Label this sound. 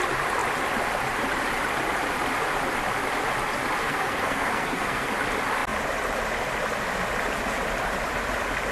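stream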